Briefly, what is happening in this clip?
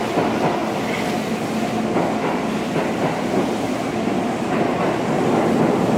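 Kintetsu limited express electric train moving along an underground station platform.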